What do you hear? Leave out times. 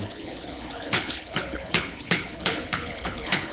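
Raw whole chickens being cut into pieces with a kitchen knife.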